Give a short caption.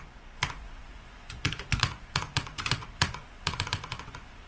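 Typing on a computer keyboard: irregular keystroke clicks in quick runs with short pauses, as a shell command is entered in a terminal.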